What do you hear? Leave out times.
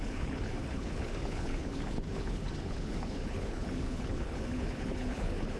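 Steady wind rush and rumble on the microphone of a bicycle-mounted camera riding along a leaf-strewn gravel trail, with the tyres rolling over the track.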